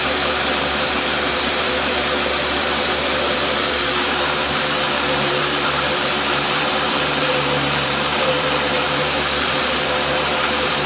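High-powered countertop blender running steadily at full speed, grinding raw cashews and dry seasonings into a meal. There is only a small amount in the big jar, so the jar is tilted and rocked to keep the mix falling into the blade, which otherwise spins nearly empty.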